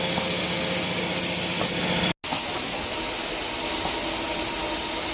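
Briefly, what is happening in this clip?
Automatic spray-painting machine spraying cabinet doors: a steady hiss of the air spray guns over a low, steady machine hum.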